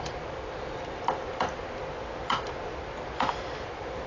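A handful of light, sharp clicks or taps, irregularly spaced about a second apart.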